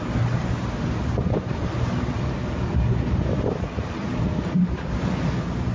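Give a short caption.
Wind rushing over the microphone on a boat at sea, over a steady low hum.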